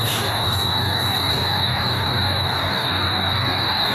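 A single 12-gauge shotgun blast from a Benelli Nova pump-action, sudden and loud near the end, fired up into tree limbs, with its report dying away over about a second. Before it, a steady high-pitched hum and a low background rumble.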